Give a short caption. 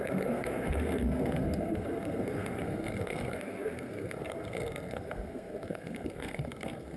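Muffled underwater water noise picked up through a GoPro's waterproof housing: water surging and gurgling around the camera in rising and falling waves, with a few dull low thumps.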